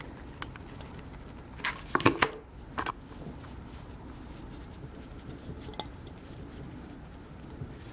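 Light handling noises: a few brief knocks and rustles, with a cluster about two seconds in and another a second later, as rope is pressed onto a glass vase.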